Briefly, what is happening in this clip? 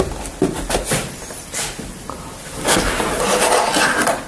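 Small cardboard box being handled: a few light knocks and taps.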